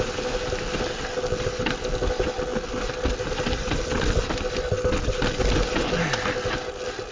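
Mountain bike riding down rocky dirt singletrack: tyres rolling over dirt and rock, with frequent clicks and rattles from the bike, under a steady faint whine.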